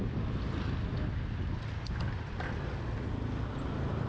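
Steady low rumble from a road bike riding up a rough, patched lane: tyre and wind noise on the rider-mounted camera, with motorbikes coming past.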